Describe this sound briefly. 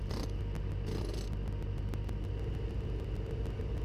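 A combustion engine running steadily at one speed.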